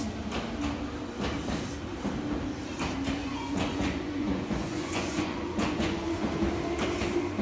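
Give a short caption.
Meitetsu 3500 and 3100 series electric train pulling out and gathering speed. Its wheels clack over the rail joints, and a motor whine rises slowly in pitch.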